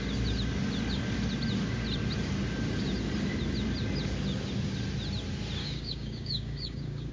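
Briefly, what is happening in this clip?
Baby chicks peeping.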